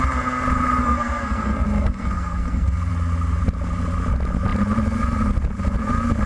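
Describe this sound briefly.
Racing kart engine heard from on board at race speed, its pitch climbing steadily on the straights and dropping back as the driver lifts off for the corners, several times over, with a constant low rumble underneath.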